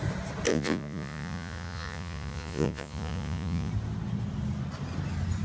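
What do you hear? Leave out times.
Diesel engine of a Hino 338 truck idling steadily, with sharp clicks and knocks from the cab door latch as the driver's door is opened.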